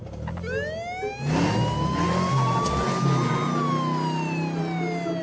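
Police car siren sounding one slow wail: it rises to a peak, then falls slowly. Under it, the car's engine runs louder as the car pulls away, from about one and a half seconds in.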